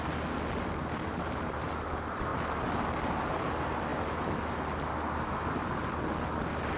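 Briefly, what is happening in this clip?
Motorcycle riding at a steady cruising speed: a constant engine drone under heavy wind noise on the microphone.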